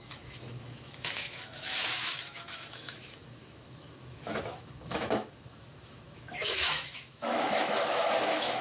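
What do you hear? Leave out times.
Off-camera kitchen work.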